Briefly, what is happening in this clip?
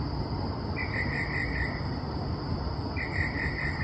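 Northern mockingbird singing at night.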